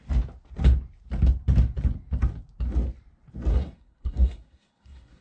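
Fleshing tool scraping fat from a raccoon pelt stretched over a wooden fleshing beam, about two strokes a second, each with a dull knock against the beam.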